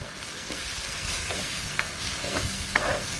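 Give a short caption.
Mutton brain frying in onion-tomato masala in a metal frying pan, with a steady sizzle, while a metal slotted spatula stirs it and now and then scrapes and clicks against the pan.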